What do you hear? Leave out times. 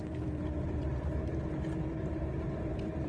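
A large sailing yacht's machinery running as it manoeuvres out of its berth.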